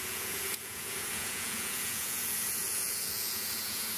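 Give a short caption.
Polregio EN57 electric multiple unit pulling out and running close past.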